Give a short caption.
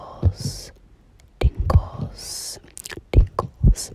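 A person whispering close to the microphone, with breathy hisses broken up by many sharp clicks and a few low thumps in an irregular rhythm.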